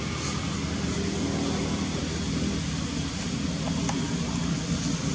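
Steady low engine-like rumble, with a faint tick about four seconds in.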